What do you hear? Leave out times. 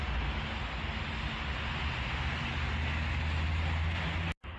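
Wind buffeting the microphone outdoors.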